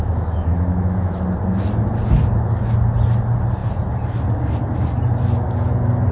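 A paintbrush stroking paint along a wooden fence board, soft repeated brushing at about two to three strokes a second, over a steady low rumble.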